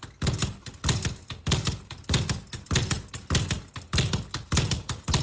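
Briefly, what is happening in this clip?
Speed bag being punched in a fast, steady rhythm, the bag rattling against its rebound platform.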